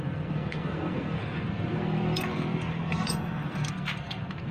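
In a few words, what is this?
starter motor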